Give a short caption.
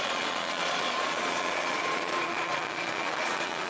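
Simplicity Legacy garden tractor engine running steadily under way.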